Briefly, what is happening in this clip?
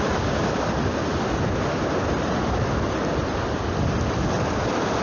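Sea waves washing ashore: a steady rush of surf.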